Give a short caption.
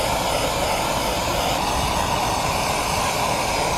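Handheld gas torch burning with a steady roar as its flame heats heat-shrink tubing over a crimped wire splice.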